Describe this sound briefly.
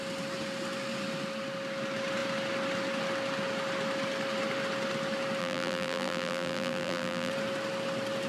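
Model freight train running on a miniature layout: a steady rolling rush of wheels on track with a constant high hum.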